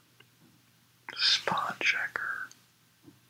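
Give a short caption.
A single computer mouse click.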